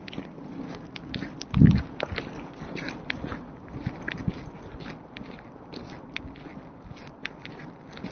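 Dry fallen leaves and grit crunching and crackling underfoot in short, irregular clicks, with one dull thump about one and a half seconds in.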